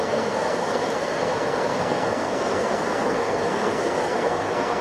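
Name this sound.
freight train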